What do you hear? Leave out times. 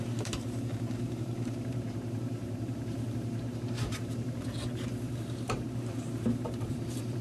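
Scattered small clicks, taps and rustles of cables, plastic and metal parts being handled as an audio unit's wiring and chassis are moved and its metal bottom plate is fitted. A steady low hum runs underneath.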